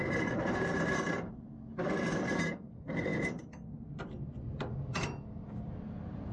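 Ratchet-strap webbing rasping as it is drawn through and tightened, in two long pulls about a second and a half and half a second long, then a few scattered sharp clicks from the ratchet hardware.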